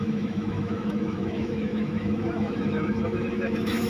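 Single-seater racing car engines idling together in a steady, even hum, with voices chattering in the background.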